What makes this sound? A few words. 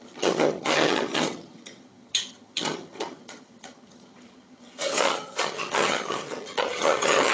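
sheet metal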